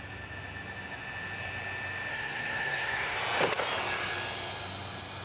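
Battery-powered radio-controlled cars running flat out on asphalt, their electric motors making a steady high whine that grows louder as they approach and passes close about three and a half seconds in. A short clatter near the end as the cars hit the curb.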